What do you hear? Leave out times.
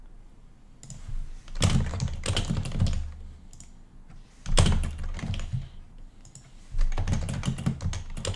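Typing on a computer keyboard in bursts of rapid keystrokes: short runs early on.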